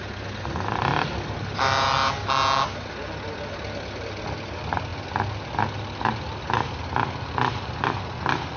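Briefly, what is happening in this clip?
Truck diesel engines running steadily.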